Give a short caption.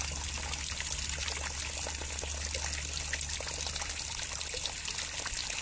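Water pouring and trickling steadily, as a bath for a caged blue-crowned hanging parrot.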